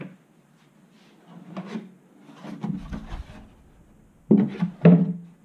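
Wooden model hydroplane hull being turned over and handled on a workbench: wood rubbing and scraping, then two sharp knocks about half a second apart near the end as it is set down.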